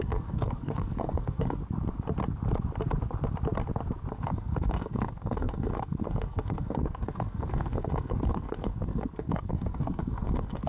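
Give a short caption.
A runner's footfalls on a dirt forest trail in a quick, steady rhythm, heard through a camera carried in the hand, which jolts with each stride.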